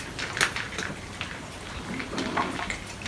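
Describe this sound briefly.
Several cats eating dry kibble from bowls: faint, irregular crunching and clicking.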